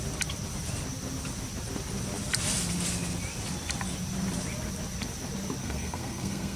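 Outdoor ambience of a steady high-pitched insect drone, with a few soft clicks and a brief rustle about two and a half seconds in.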